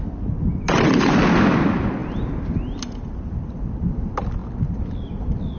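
A single shotgun shot at a clay target about a second in, loud, with a long echo fading over about a second and a half. Two sharp clicks follow, roughly a second and a half apart.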